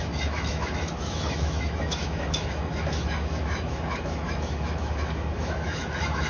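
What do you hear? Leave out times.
Wire whisk being worked vigorously through thick, boiling chocolate pudding in a saucepan: a continuous stirring and scraping with small clicks of the wires against the pot. A steady low hum runs underneath. The pudding is being whisked at the boil until it thickens enough to coat a spatula.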